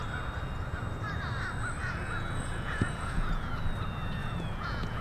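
Distant whine of the E-Flite UMX Turbo Timber Evolution's electric motor and propeller in flight, stepping down in pitch twice in the second half as the throttle is eased. Birds call and chatter throughout.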